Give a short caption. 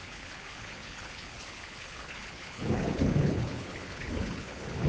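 Steady rain falling, with low rolls of thunder rumbling several times.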